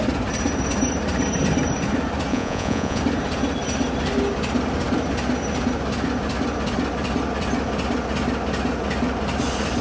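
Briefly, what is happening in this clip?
Train running on the rails.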